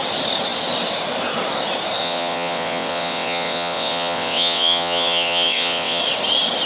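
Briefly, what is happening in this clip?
Steady high-pitched insect drone over a constant hiss.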